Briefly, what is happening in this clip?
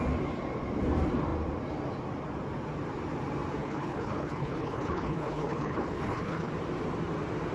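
Inside an MTR M-train car running at speed: a steady rumble of wheels on rail.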